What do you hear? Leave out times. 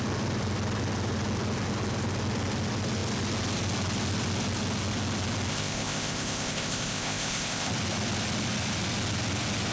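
Large propeller-driven piston aircraft engines running on trailer test stands: a steady deep engine drone under dense rushing air from the spinning propeller.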